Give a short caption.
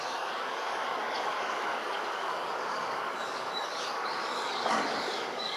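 Outdoor city ambience.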